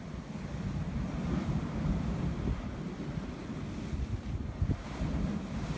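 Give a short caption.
Heavy high-tide surf breaking and washing up over the bottom steps of a stairway: a continuous rush of churning foam that surges louder with each incoming wave. Wind buffets the microphone throughout.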